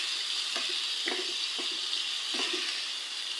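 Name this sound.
frying chicken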